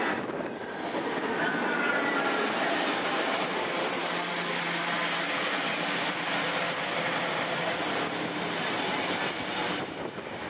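Belgian electric multiple-unit passenger train running past close along a station platform: a steady rumble and rattle of wheels on rail, with a faint high wheel squeal about one and a half seconds in and a low steady hum through the middle.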